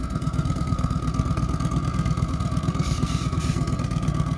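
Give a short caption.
Custom bagger motorcycle's V-twin engine held at high revs in place, a rapid, even exhaust rumble.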